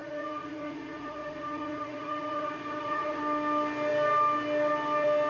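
Loud, steady tonal whine of an old Trane R Series helical-rotary (screw) chiller's compressor filling the mechanical room. This is the excessive compressor noise the customer complained of, on a chiller running with high condensing temperatures.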